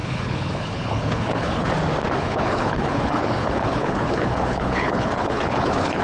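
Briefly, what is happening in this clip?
Running footsteps on a city pavement over steady street traffic noise.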